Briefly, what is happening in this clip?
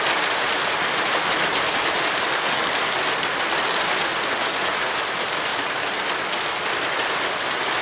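Heavy rain falling steadily: a dense, even hiss with no letup.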